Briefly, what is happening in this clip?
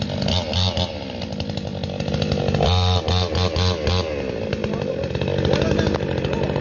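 Two-stroke chainsaw cutting through the limbs of a fallen tree.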